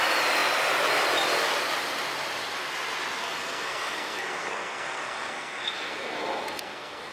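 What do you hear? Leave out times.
Airbus A320 airliner's twin jet engines at takeoff thrust through the takeoff roll and liftoff.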